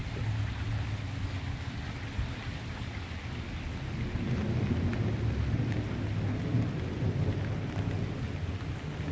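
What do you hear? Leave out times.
Steady rain falling.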